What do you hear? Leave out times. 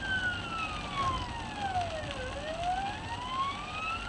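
Emergency vehicle siren on wail, heard from inside the ambulance response vehicle while it drives to a 999 call.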